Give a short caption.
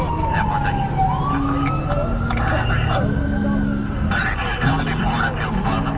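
An emergency vehicle siren wailing.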